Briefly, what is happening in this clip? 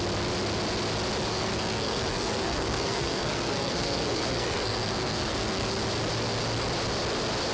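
Classic racing sidecar's engine running hard at racing speed, a loud continuous roar heard from close to the machine.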